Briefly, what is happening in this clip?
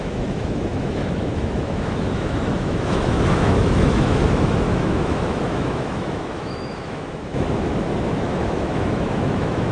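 Ocean surf: waves washing in and ebbing in slow swells, with a few faint short chirps.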